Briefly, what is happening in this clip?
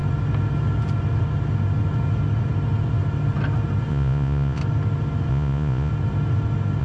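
John Deere S680 combine running steadily: a constant low drone with a steady high whine over it.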